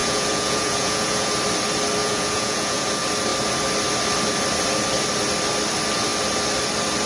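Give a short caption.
Blastpro walk-behind steel shot blaster running with its dust collector.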